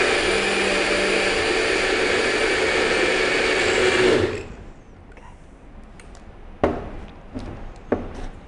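NutriBullet personal blender running steadily as it blends a frozen-fruit smoothie, then stopping about four and a half seconds in. A few light knocks follow as the cup is handled on the base.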